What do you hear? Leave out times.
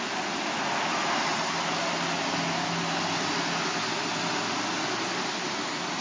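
Steady street noise: traffic passing on a wet road, a continuous hiss with no distinct events.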